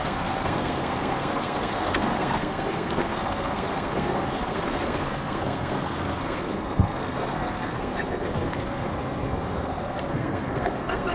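Steady outdoor background noise with people's voices in it and one knock about six and a half seconds in.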